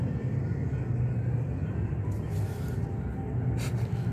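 Steady low rumble, with two short hissy noise bursts about two and a half and nearly four seconds in.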